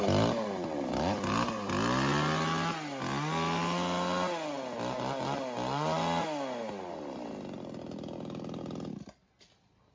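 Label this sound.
chainsaw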